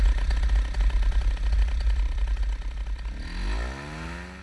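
Low, uneven rumble and rattling of a small ride-on vehicle rolling over rough grass. It fades about three and a half seconds in as a rising tone glides up and holds steady.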